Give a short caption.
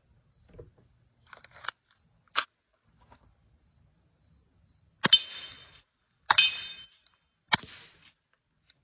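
Suppressed pistol firing single shots.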